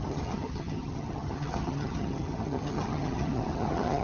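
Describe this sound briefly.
A diesel High Speed Train, a Class 43 power car hauling Network Rail measurement coaches, passing at speed.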